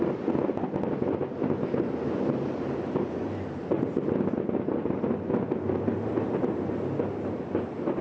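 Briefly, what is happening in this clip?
Fireworks finale heard from afar: many shells bursting in quick succession, their booms and crackle running together into a continuous rolling rumble, like thunder.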